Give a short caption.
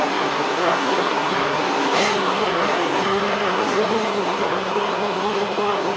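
Steady electric hum of a standing tram, with a constant mid-pitched whine.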